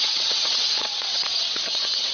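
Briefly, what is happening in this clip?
Steady rain falling on forest foliage and a wet wooden boardwalk, with many scattered drop ticks, under a continuous high-pitched drone of summer cicadas.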